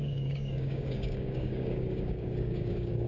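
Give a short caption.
Inside a Subaru rally car driving at speed on a gravel road: the engine runs at fairly steady revs, with small dips in pitch, under the rattle and clatter of gravel and the cabin.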